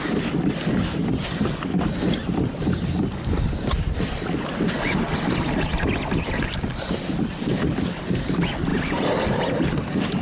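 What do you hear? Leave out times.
Wind buffeting the microphone and choppy water around a kayak: a rough, continuous rush.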